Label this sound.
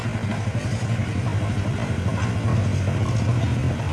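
excavator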